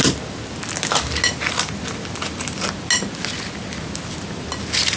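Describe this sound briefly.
Hands kneading and stretching clear slime loaded with crumbled makeup pieces and powder in a glass bowl, giving dense sticky clicks and crackles.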